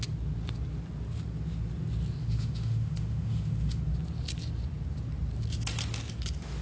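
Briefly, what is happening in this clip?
A small plastic eyeshadow pot is handled.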